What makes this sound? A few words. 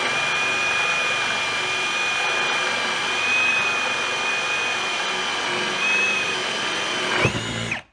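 cordless drill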